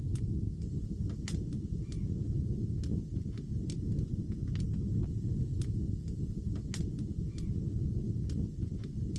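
Wood fire burning in a hot-tent stove, crackling with irregular sharp pops, about one or two a second, over a steady low rumble.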